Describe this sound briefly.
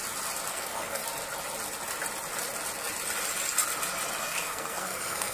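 Punugulu batter frying in oil in a multi-cavity paniyaram pan: a steady, faint sizzling hiss with light crackles.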